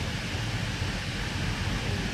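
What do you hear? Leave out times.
Interior running noise of a K-set double-deck electric train under way.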